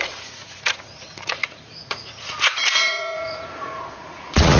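Sharp plastic clicks from a toy Dragunov SVD sniper blaster being handled and loaded. A bell-like ding rings and dies away about three seconds in, and a loud burst of noise starts near the end.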